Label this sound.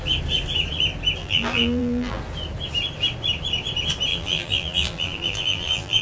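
insect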